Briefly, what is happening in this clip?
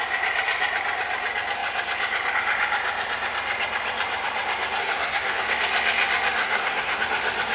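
WDP-3A diesel-electric locomotive hauling a passenger train, its engine chugging under load as it approaches and grows steadily louder.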